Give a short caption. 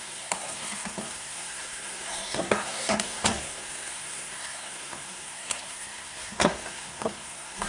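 Curry chicken sizzling in a non-stick frying pan as it is stirred with a plastic spatula, the spatula scraping and knocking against the pan at irregular moments.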